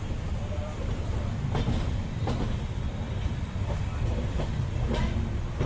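Coaches of a moving express train running on the rails: a steady low rumble with a handful of irregular sharp clicks as the wheels pass over rail joints and trackwork.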